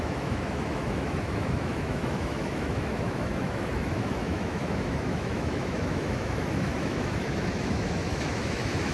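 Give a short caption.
Ocean surf.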